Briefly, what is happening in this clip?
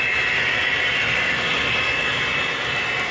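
Model train locomotives running on the layout: a steady whir of their electric motors and gears with wheels rolling on the track, the whine rising and falling slightly.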